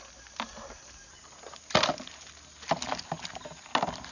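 Knocks and rattles as a wire-hooped crab net full of crabs is swung out of the water and set down in a plastic tub, with one loud knock about two seconds in and a cluster of smaller clatters after it.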